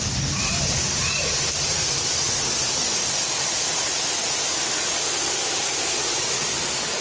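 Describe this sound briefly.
Heavy rain falling steadily on trees and foliage, an even dense hiss.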